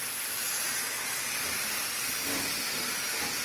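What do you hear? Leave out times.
Vacuum cleaner running steadily, drawing air through a long, flexible lint-cleaning hose attachment that is pushed down into a dryer's lint-trap slot. It is a constant airy hiss of suction as it pulls lint out of the trap housing.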